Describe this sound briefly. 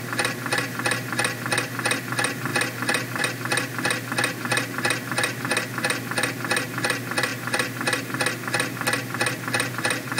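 MM-5 Stirling engine running steadily on a cup of hot water, its mechanism giving a faint, fast, even ticking with each turn of the flywheel-propeller.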